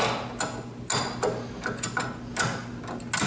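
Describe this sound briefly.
Pliers clicking and scraping on a bicycle's headset nut as they grip, slip and turn it, in irregular metal-on-metal clicks. The nut is stubborn and is loosening less than expected.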